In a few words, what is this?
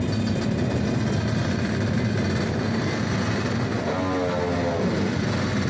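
motorcycle engine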